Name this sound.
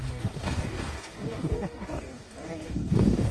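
air blower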